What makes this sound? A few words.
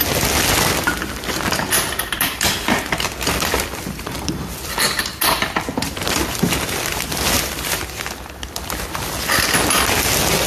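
plastic bag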